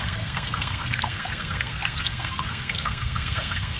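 Shallow river water trickling, with many small drips and splashes over a steady low rumble.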